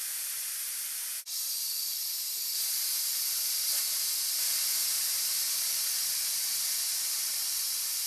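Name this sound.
compressed air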